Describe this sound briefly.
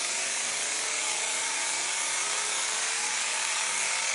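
Compressed-air blow gun hissing steadily as it spins a Ford Focus alternator with its belt removed, the alternator's whir slowly rising in pitch as it speeds up.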